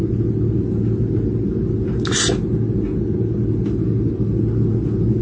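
Steady low background hum, with one short breath noise about two seconds in.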